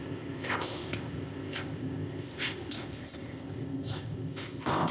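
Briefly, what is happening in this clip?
Manfredi Millennium casting machine with its lid open, giving a steady low hum, with scattered sharp clicks and knocks.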